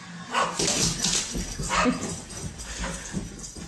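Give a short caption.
Doberman pinscher barking in a few short outbursts, with quieter gaps between.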